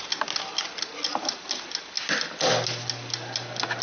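Mechanical dial of a Big Boss halogen convection oven turned by hand, ticking in quick clicks. About two and a half seconds in, a louder click switches the oven on, and a low steady hum starts under a few more ticks.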